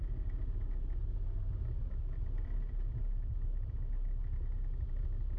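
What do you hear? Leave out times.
A sport-fishing boat's inboard engines running with a steady low rumble.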